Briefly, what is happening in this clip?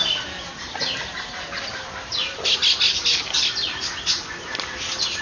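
Baya weavers chattering.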